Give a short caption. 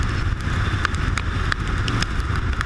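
Wind blasting over the microphone of a car driving at speed.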